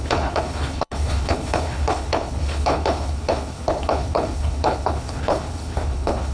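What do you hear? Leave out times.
Chalk writing on a blackboard.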